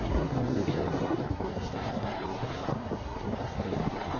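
HM Coastguard AgustaWestland AW189 search-and-rescue helicopter, its rotor and twin turbine engines running loud and steady.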